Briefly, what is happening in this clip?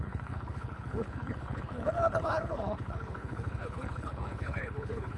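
A Vertigo 125 cc two-stroke trials motorcycle running at low revs with a few sharp throttle blips as it is ridden through slow, tight turns.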